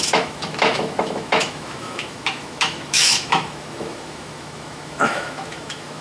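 Scattered light clicks and knocks with a couple of brief scrapes, from hands and a screwdriver working on a small mini bike engine during reassembly.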